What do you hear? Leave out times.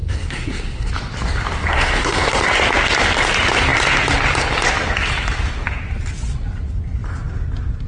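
Audience applauding.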